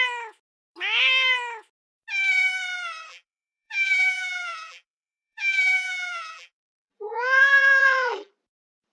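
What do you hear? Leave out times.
Recorded domestic cat meows played one clip after another from a cat-sounds app.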